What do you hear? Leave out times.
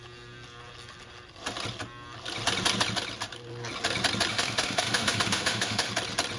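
Singer 99K sewing machine stitching through leather.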